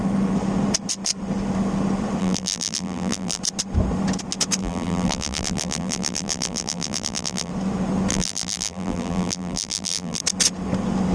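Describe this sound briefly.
Arc welding.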